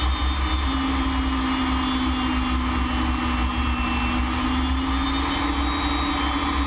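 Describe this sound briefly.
Cockpit noise of a BAC Strikemaster's single Rolls-Royce Viper turbojet.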